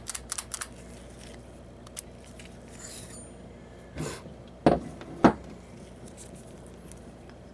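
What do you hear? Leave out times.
Steel parts of a .22 bolt-action rifle bolt and receiver being handled and fitted together.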